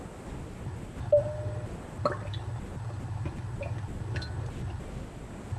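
Spoonfuls of olive oil going into a glass mixing bowl, with a few light taps of a metal measuring spoon against the glass. The loudest is one short ringing clink about a second in, and another tap follows about a second later.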